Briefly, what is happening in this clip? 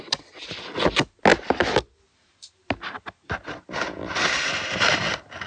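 Close handling noise.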